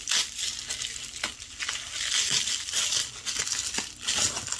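Packaging being unwrapped by hand: wrapping crinkling and tearing, with a few sharp crackles, the loudest about a third of a second in.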